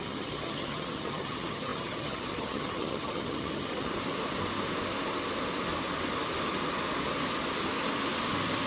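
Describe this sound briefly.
Live-steam scale model locomotive hissing steam steadily, with no chuffing beat.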